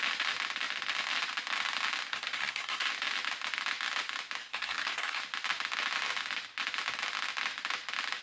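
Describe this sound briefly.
Ground firework fountain spraying sparks, giving a dense, continuous loud crackle of rapid sharp pops.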